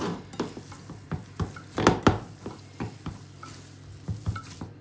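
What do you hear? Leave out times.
A hand kneading a flour-and-egg dough in a ceramic bowl.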